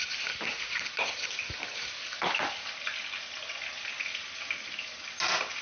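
Eggplant slices frying in oil in a pan: a faint sizzle with scattered small crackles and pops, and one louder short crackle near the end.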